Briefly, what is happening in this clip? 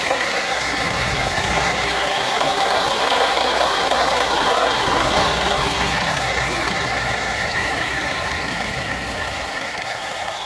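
Scania R410 tractor unit's 13-litre inline-six diesel idling steadily.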